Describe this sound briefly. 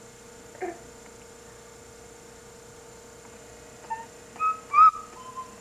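A seven-month-old baby's high-pitched squeals.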